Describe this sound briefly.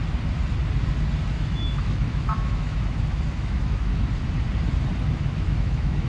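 Steady low outdoor rumble.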